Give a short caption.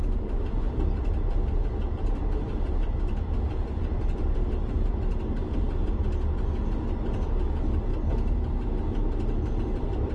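An MVTV-2 overhead-line maintenance railcar's diesel engine running steadily, with train running noise.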